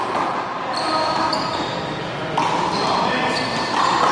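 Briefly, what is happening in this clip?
Handball game in an echoing indoor hall: sharp smacks of the rubber ball off gloved hands and the wall, short high squeaks of sneakers on the court floor, and indistinct voices of the players.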